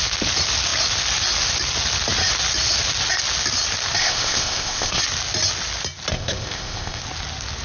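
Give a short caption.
Mustard oil frying in an iron kadai.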